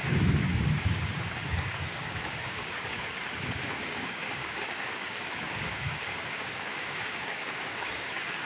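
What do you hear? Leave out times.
Heavy rain falling steadily.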